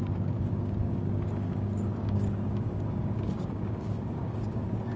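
A vehicle's engine running steadily with tyre and road noise, heard from on board as it drives up a winding mountain road.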